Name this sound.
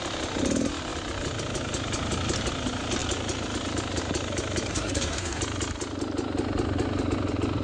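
dirt bike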